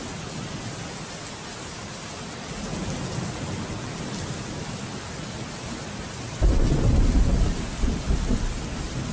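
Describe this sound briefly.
Steady rain with thunder rumbling several times.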